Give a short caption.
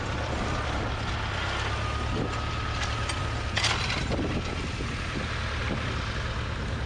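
International Harvester B250's 2.4-litre four-cylinder diesel engine running steadily under load, pulling a two-furrow trailed plough through the soil.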